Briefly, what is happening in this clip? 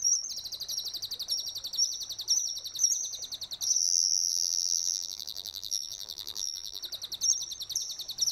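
Kinoi songbird singing loudly.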